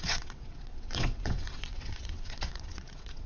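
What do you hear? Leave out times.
Hands squeezing, poking and stretching soft pastel slime, making irregular sharp clicks and pops with a soft crackle between them.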